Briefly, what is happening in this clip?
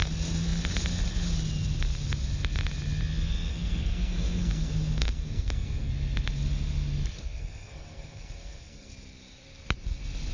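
Motor scooter engine running steadily at cruising speed, with wind rushing over the microphone and occasional short knocks.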